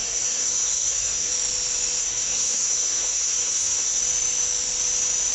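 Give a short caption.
A machine running steadily with a loud high-pitched whine that wavers slightly, over a lower steady hum and hiss.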